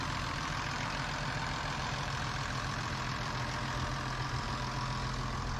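Massey Ferguson 5465 Dyna-4 tractor's diesel engine idling steadily.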